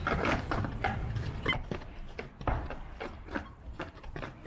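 Paint roller being worked back and forth in a paint tray, loading its nap with gray base-coat paint: a string of irregular wet rubbing and clicking strokes that thin out toward the end.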